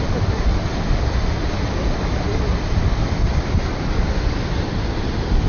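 Tirathgarh waterfall's water pouring over rock ledges into a pool: a steady rushing noise.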